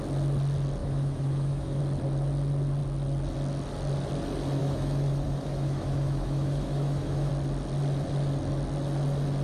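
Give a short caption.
Rigid inflatable boat's engine running steadily at cruising speed as a constant low drone, with water rushing along the hull.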